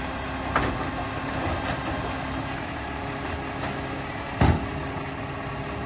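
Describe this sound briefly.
Mack automated side-loader garbage truck working a recycling pickup.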